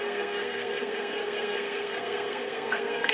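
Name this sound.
can opener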